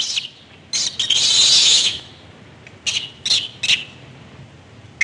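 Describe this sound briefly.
Rhesus macaque calling: a run of high-pitched calls.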